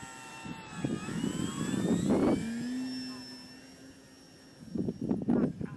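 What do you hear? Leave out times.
Durafly Tundra RC plane's electric motor and propeller whining as it climbs away after takeoff, the pitch dropping as it passes and draws off.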